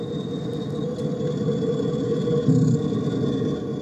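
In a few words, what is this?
miniature locomotive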